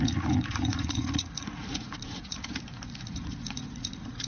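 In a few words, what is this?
collar tag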